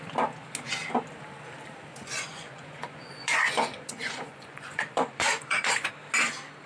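Spatula scraping and clinking against a metal kadai while stirring thick spinach chicken curry, in irregular strokes, busiest in the second half.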